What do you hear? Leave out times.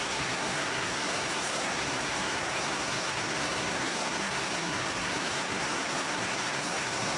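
Steady machinery din of a citrus grading line running: roller conveyors carrying oranges through the sizer, with a faint steady high whine over it.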